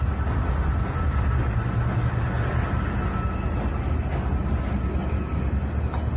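Diesel freight train passing at close range: Class 68 locomotive engine rumble with a steady whine over the first few seconds, then container flat wagons rolling by with scattered wheel clicks over the rail joints.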